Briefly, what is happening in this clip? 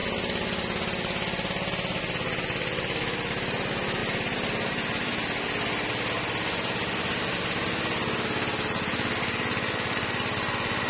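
Pressure washer running steadily: the motor and pump drone at an even pitch under the hiss of the high-pressure spray.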